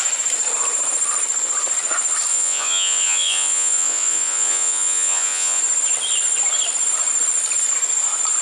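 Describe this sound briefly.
Insects trilling steadily at a high pitch, with short bird chirps breaking in a few times.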